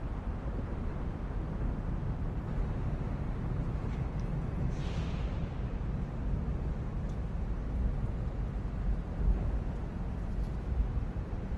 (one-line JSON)
{"title": "New York Manhattan Bridge", "date": "2008-03-31 16:54:00", "description": "Metro sound under the Manhattan bridge in NYC", "latitude": "40.70", "longitude": "-73.99", "altitude": "3", "timezone": "America/New_York"}